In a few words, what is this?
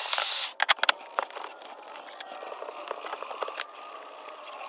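gas torch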